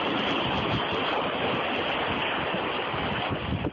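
River water rushing and splashing over rocks, loud and steady, with wind buffeting the microphone; it dips suddenly near the end.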